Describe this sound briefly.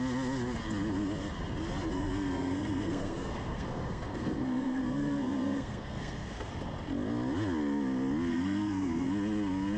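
KTM 250 EXC two-stroke enduro motorcycle engine being ridden hard, its revs rising and falling again and again as the throttle opens and closes, dropping off briefly a few times.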